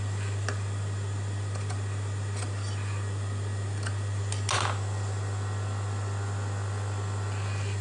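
Industrial sewing machine motor humming steadily while idle, with scattered light clicks and one sharp click about four and a half seconds in as fabric is handled at the machine. No stitching is heard.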